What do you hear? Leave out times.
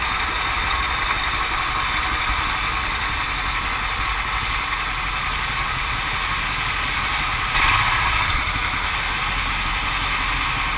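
Steady vehicle noise, mostly a hiss with a low rumble and no clear rising or falling engine note.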